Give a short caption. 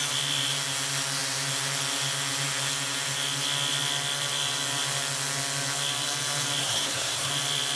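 Multirotor drone's electric motors and propellers running steadily, picked up by the camera riding on the aircraft: a constant buzzing hum made of many even tones, with a faint high whine that comes and goes.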